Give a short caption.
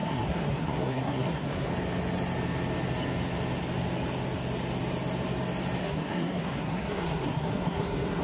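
Kubota rice combine harvester's diesel engine running steadily at a constant speed, a low, even drone that does not change.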